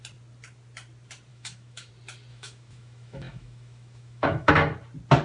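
A run of light, evenly spaced clicks, about three a second, for a couple of seconds, from small items being handled. Then a knock, and near the end two louder knocks as things are picked up and set down, over a steady low hum.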